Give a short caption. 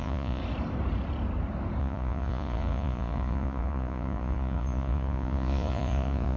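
Road and engine noise heard from inside a moving car in city traffic: a steady low rumble.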